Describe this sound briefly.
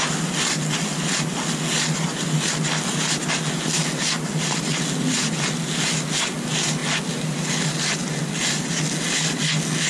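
1981 Fleer baseball cards being flipped one at a time from stack to stack in the hands.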